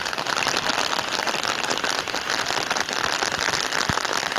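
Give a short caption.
Steady rain pattering, a dense crackle of many small drops.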